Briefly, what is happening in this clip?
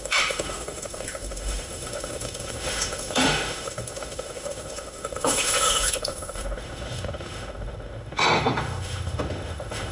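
A ladle stirring potato curry in an aluminium pressure cooker, with a few sharp clinks of metal on the pot.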